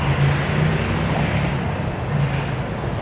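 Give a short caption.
A chorus of crickets chirping: a steady, high, pulsing trill that never lets up. Underneath it, faint low background noise swells now and then.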